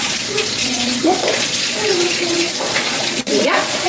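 Kitchen tap running steadily as hands are washed under it.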